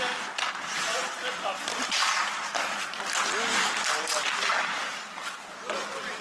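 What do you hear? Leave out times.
Ice hockey play on an outdoor rink: skate blades scraping across the ice, with frequent sharp clacks of sticks on the puck and boards, and indistinct players' voices.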